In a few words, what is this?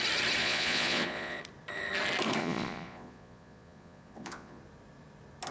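power tool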